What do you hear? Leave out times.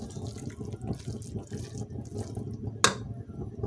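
Silicone spatula stirring and scraping a thick grated-carrot halwa mixture around a nonstick pan, an uneven rustling with small ticks.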